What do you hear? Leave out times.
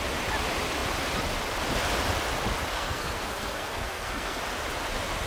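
Small sea waves washing and breaking in the shallows, a steady surf wash that swells a little now and then, with wind buffeting the microphone.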